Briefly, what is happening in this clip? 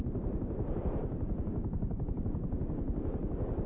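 Helicopter in flight, with the fast, steady beat of its rotor.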